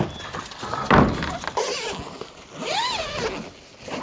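A single loud thump about a second in, then a short pitched call that rises and falls in pitch.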